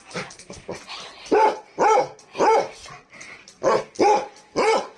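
A dog barking in two quick runs of three loud barks. These are excited greeting barks, welcoming a familiar visitor.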